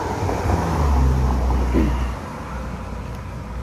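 A motor vehicle passing by: its low engine rumble swells to its loudest about a second in and fades away after about two seconds.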